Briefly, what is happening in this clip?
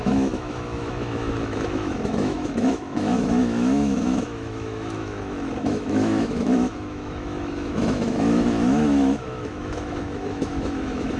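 Dirt bike engine under load on a trail, its pitch climbing and falling again and again as the rider works the throttle and gears.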